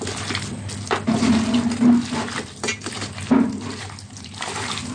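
A hand squishing and mixing oily, spice-coated chicken pieces in a stainless steel bowl: irregular wet squelching and sloshing.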